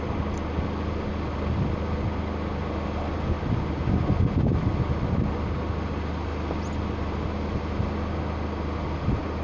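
Brown-headed cowbirds giving thin, high whistles: a brief one near the start and a rising, wavering squeak about six and a half seconds in, over a steady low background rumble. A few louder low thumps come in the middle.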